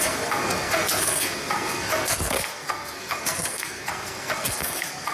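Zipper-slider side-sealing bag making machine running, its mechanism giving a quick, uneven run of sharp clicks and clacks, about two or three a second, over a steady hiss that thins out about halfway through.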